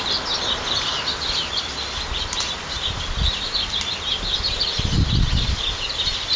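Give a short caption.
Outdoor ambience of small birds chirping and twittering in a steady, high-pitched chorus, with a few low thumps now and then.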